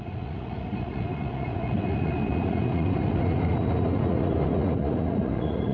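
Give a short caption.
EMD WDP-4D diesel-electric locomotive with its two-stroke V16 engine approaching and passing.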